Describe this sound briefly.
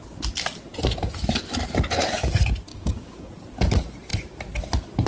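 Toy packaging being handled.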